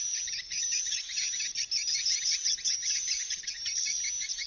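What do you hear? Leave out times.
Swiftlet lure call: a dense chorus of high, thin swiftlet chirps over fast ticking, insect-like chatter.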